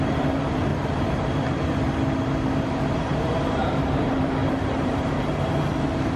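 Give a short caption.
Kuraki AKB-13 CNC horizontal boring mill running: a steady, even machine hum made of several held tones, with a thin high whine above them.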